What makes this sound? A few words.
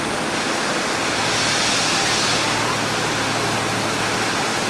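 steam locomotive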